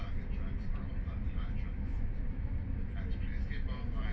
Oslo, Gardermoen Oslo airport, Flytoget
Norway, Oslo, Gardermoen, airport, Flytoget, train, binaural
2 June 2011, ~13:00